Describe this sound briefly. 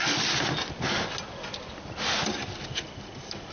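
A screwdriver is backing small screws out of a laser printer's sheet-metal shield and frame, making a run of quick metallic clicks and ticks. There are a few louder handling rattles from the tool and loosened metal parts.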